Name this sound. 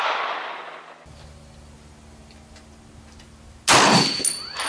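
rifle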